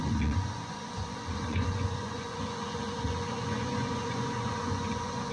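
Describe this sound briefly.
20-litre Wickes wet-and-dry vacuum running steadily with a constant whine, its hose at a radiator valve nut being cracked open. A few metal clicks from the grips on the brass nut.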